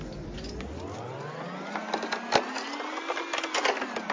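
Scattered metallic clicks and taps of a wrench working the brass nuts on a boiler's gas valve fittings, over a faint hum that slowly rises in pitch and then falls.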